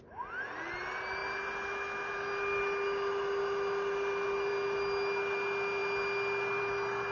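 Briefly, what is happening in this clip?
A couple of clicks.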